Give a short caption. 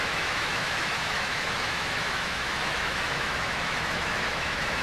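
Three-rail O-scale model freight train running past close by: a steady rumble and rattle of metal wheels on the track. A faint steady high tone runs underneath.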